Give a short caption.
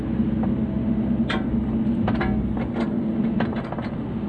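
Mini excavator's diesel engine running steadily.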